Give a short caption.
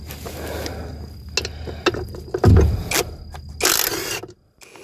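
Cordless drill-driver working on fasteners at a transmission's tailshaft housing, giving a low mechanical rattle with rapid clicking and sharp metal clicks.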